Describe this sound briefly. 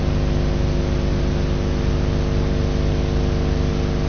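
Steady electrical hum made of several fixed tones, with hiss underneath.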